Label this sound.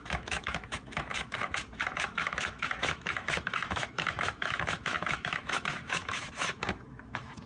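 mandolin slicer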